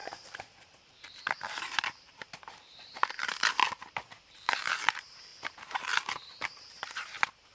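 Dry husk sheaths being torn and peeled off a fresh bamboo shoot by hand, in crackling, tearing bursts of a second or so, the loudest about three and five seconds in. A faint high whistle that rises in pitch repeats about every second and a half.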